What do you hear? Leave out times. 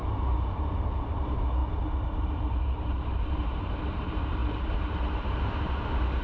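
Motorcycle engine running with road and riding noise while under way.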